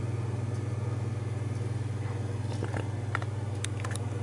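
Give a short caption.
Steady low hum of an HP MicroServer N54L and network switch running.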